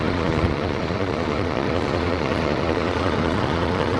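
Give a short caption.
A 5-ton 6x6 military cargo truck's engine running as the truck pulls up on gravel and stops.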